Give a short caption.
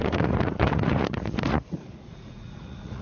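Car drifting on a snow-covered frozen lake: the engine is worked hard under a loud, rough rush of wind and snow noise.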